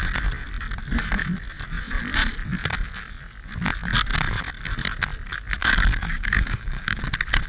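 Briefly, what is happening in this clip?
Irregular sharp knocks and clicks from an underwater camera hanging on a mackerel handline, as the line and hooked fish jerk and bump it, over a steady hum.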